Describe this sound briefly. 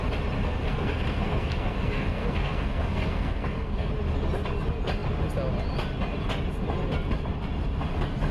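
Passenger coaches of the Pakistan Railways Jaffar Express running on the track, heard from aboard: a steady loud rumble of wheels on rails with scattered clicks and clatter from the rail joints.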